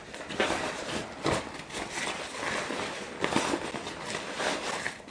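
Thin nylon packable daypack rustling irregularly as a towel is stuffed into it by hand, with a few sharper handling noises.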